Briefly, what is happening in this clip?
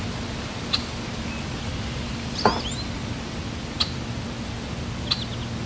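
Hot cooking oil sizzling with a steady hiss over a low hum.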